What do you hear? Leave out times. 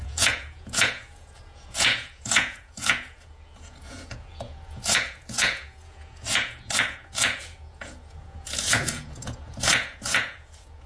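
Kitchen knife chopping an onion on a wooden cutting board: a string of irregular sharp knocks.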